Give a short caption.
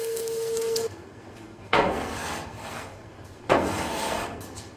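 Stick (arc) welding: short crackling runs of the electrode arc tacking a handle bar onto a stacked Damascus billet.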